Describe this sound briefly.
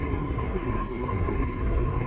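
Kobe Municipal Subway 6000 series train running, heard from inside the car: a steady rumble of wheels and running gear.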